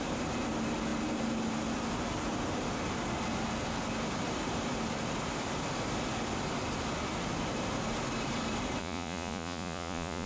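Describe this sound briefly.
Tea-processing machinery running steadily: motors, a large rotating drum and conveyor belts carrying cut green tea leaf, a loud even mechanical din with a constant low hum.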